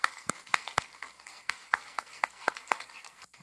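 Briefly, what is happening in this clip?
Light, scattered applause from an audience.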